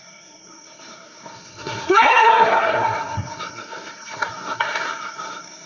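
A person lets out a loud, drawn-out yell about two seconds in: the pitch rises sharply, then holds for over a second and fades. A faint high steady whine and a few light knocks run underneath.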